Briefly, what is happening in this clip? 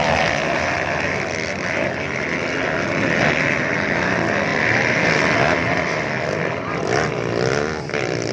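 A pack of motocross bikes racing together, their engines running hard and revving so that the pitch keeps rising and falling.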